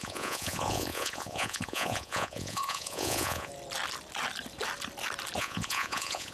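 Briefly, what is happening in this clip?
Noisy chewing and crunching of a spoonful of cereal eaten from a bowl.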